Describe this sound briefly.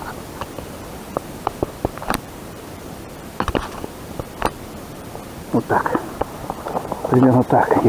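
Handling noise close to the microphone.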